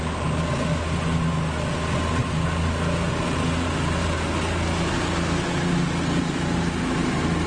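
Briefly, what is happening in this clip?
Mercury 20 hp outboard motor running at a steady cruising throttle, pushing a small boat along, its even hum held at one pitch over the rush of water and wind.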